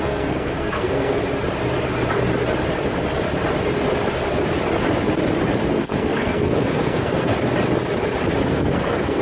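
Motorboat engine running steadily under way, with water rushing past the hull and wind buffeting the microphone.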